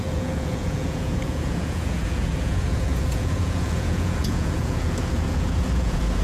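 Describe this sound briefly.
Steady low rumble of idling vehicle engines and road traffic, with a faint steady hum.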